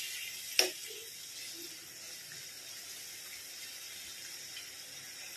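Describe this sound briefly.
Fried pointed gourds going into a yogurt gravy in an aluminium kadai.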